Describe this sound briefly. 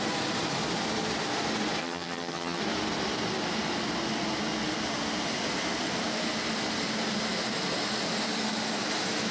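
Barcelona Metro train pulling into the platform: a loud, steady rumble of the train running on the rails, with the whine of its motors falling slowly in pitch as it slows to a stop.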